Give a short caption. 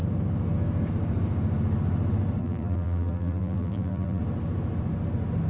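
Mercedes-Benz Tourismo coach under way.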